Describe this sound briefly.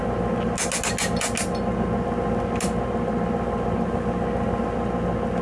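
Rotary selector switch on an HP 5327B counter/timer clicking through its detents as it is turned.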